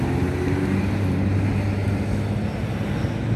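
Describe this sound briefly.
A steady low motor drone under a soft outdoor hiss.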